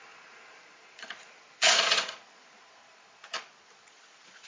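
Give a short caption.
Scattered clicks and plastic rattles as electrical connectors are unplugged by hand.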